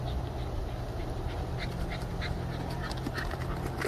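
A dog panting faintly, with short soft breaths over a low steady hum.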